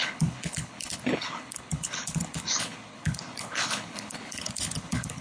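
Typing on a computer keyboard: quick, irregular key clicks, with a short pause about halfway through.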